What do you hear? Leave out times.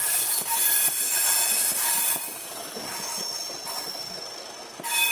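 Passenger coaches of an express train rolling close past on their wheels, with high steady wheel squeal and sharp knocks over the rail.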